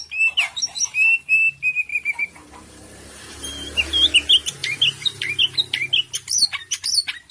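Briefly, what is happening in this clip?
Caged green leafbird (cucak ijo) singing in full voice: phrases of rapid, repeated whistled chirps with short pauses between them.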